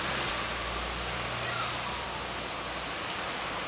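Street traffic: a vehicle engine's low rumble over a steady hiss, fading about three seconds in.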